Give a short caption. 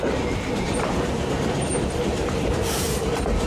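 Electric trolley car TMER&L 846 running along the track, its wheels clicking over the rails.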